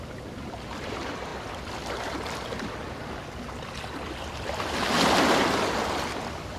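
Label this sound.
waves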